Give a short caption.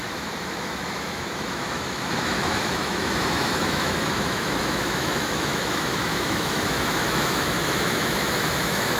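Heavy ocean surf breaking and washing over rocks at the foot of a cliff.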